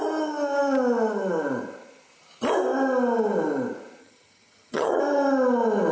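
Basset hound howling: three long howls in a row, each starting suddenly and sliding down in pitch as it dies away, the sign of separation anxiety in a dog left home alone.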